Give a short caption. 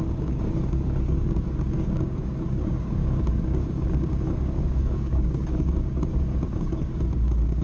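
ATV engine running at low speed, heard from the machine's own rear rack: a steady low drone as it crawls over a rough, rocky trail.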